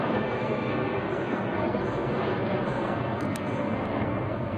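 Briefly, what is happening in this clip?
Airbus A319 jet airliner taking off and climbing out at takeoff thrust.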